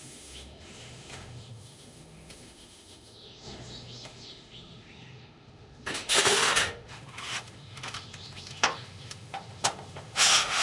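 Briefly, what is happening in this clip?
Hand-tool scraping and rubbing on iron in irregular strokes, like filing or brushing the metal.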